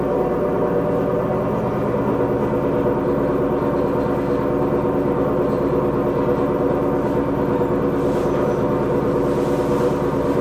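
Steady, many-toned hum of an electric commuter train's onboard machinery while the train stands at a stop.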